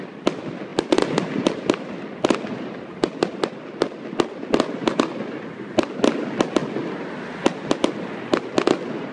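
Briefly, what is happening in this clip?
Fireworks display: a continuous run of sharp bangs and crackles from aerial shells bursting overhead, over a low rolling haze of sound.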